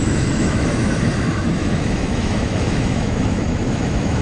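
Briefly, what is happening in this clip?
CSX freight train's cars rolling past, a steady loud rumble with steel wheels squealing on the rail off and on in high thin tones.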